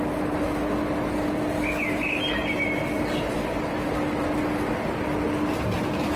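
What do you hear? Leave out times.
City street ambience: a steady hum of traffic with a constant low drone under it, and a few short bird chirps now and then.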